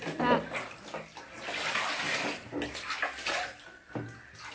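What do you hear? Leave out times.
Water poured from a plastic dipper over a baby sitting in a plastic baby bathtub, splashing and sloshing in several uneven pours.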